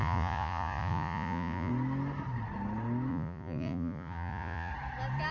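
Nissan 350Z's V6 revving up in about three separate surges while its tyres squeal steadily through a drift slide, heard from inside the cabin.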